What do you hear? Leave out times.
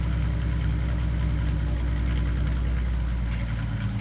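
A 2000 Ford Mustang 3.8-litre V6 with long-tube headers, an off-road X-pipe and a muffler-deleted GT catback, cold-starting.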